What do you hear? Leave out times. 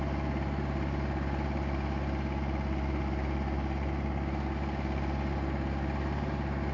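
Zetor 7340 Turbo tractor's turbo diesel engine running at a steady speed, with no change in pitch or load.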